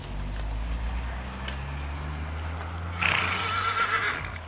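A horse neighs loudly about three seconds in, a high call lasting just over a second, over a low steady rumble.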